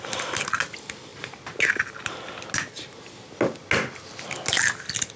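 Eggs being cracked and their shells pulled apart over a mixing bowl: a scattering of sharp cracks and crunches of eggshell, loudest about three and a half seconds in.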